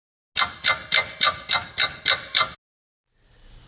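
A clock ticking: eight evenly spaced ticks, about three and a half a second, starting about half a second in and stopping after about two seconds.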